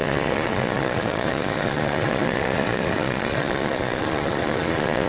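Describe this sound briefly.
Steady engine, propeller and airflow noise inside the cockpit of a Sting S4 light-sport airplane on final approach, running at a constant setting with no change in level.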